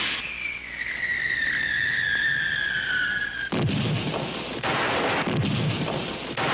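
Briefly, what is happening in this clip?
Fireworks.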